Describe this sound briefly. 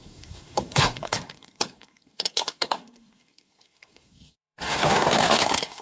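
A car tyre crushing brittle objects on concrete. First comes a string of sharp cracks and snaps as a plate under a pile of banknotes breaks.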